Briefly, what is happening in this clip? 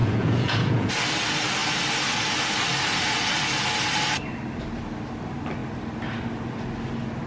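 An aluminium pressure-cooker pot handled on a gas hob: a few metal clanks and knocks.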